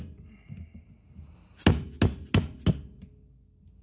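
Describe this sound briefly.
Hammer blows rapping on a Polaris Sportsman 500's starter motor, which is seized in its bore and rusty around the edge, to knock it loose.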